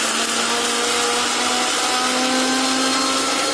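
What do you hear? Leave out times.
Electric mixer-grinder with a stainless steel jar running at full speed, grinding sautéed ridge gourd peel to a coarse paste.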